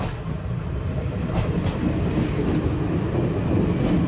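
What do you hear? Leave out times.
Diesel multiple unit passenger train approaching and running past close by, its rumble growing steadily louder.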